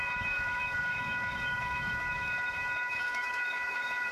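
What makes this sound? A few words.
crossing bell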